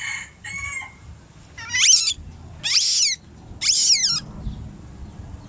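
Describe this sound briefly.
Baby monkey crying with short, high-pitched squeals: two early on.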